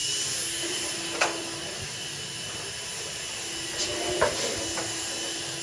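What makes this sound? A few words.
power tool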